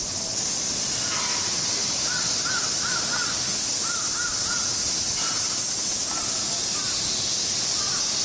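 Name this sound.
crow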